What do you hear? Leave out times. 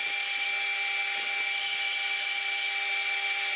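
Band saw running steadily as its blade cuts a curved opening in a wooden board.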